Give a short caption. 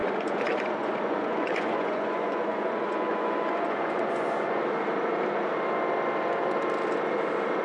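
Engine running steadily under a constant rumbling noise, with faint tones that drift slowly in pitch.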